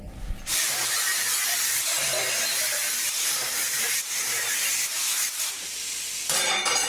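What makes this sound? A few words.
angle grinder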